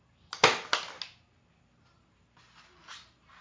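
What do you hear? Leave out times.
Milwaukee M12 cordless 23-gauge pin nailer firing.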